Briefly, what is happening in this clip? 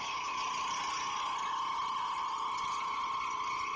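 Single-cylinder engine of a 7 hp rotary tiller (power weeder) running steadily, with mechanical rattle.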